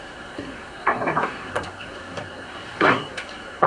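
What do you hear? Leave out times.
A few short rustling, scraping handling noises.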